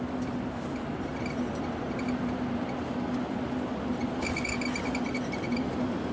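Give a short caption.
A vehicle driving through a road tunnel, heard from inside the cabin: a steady low engine hum over constant road noise, with a few faint clicks.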